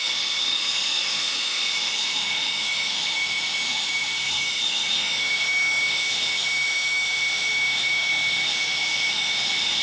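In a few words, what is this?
torch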